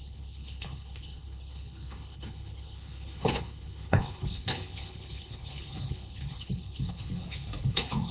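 Spices frying with a faint sizzle in hot oil in a pot. From about three seconds in, a wooden spoon stirs them, with a few sharp knocks against the pot.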